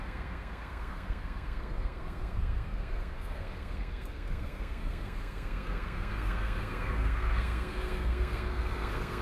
Gengsheng Rd., Taitung City - At the roadside
Traffic Sound, Tourists, Binaural recordings, Zoom H4n+ Soundman OKM II ( SoundMap2014016 -1)
16 January 2014, ~10:00